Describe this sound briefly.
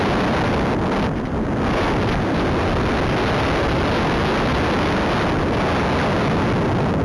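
Electric motor and propeller of an EasyGlider RC motor glider running in flight. Heavy wind rush on the onboard microphone gives a loud, steady noise with a low hum beneath it.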